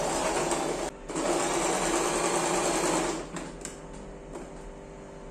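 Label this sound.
sewing machine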